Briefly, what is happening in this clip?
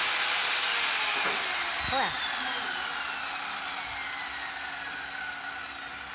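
Table saw running with a steady high whine while cutting wood.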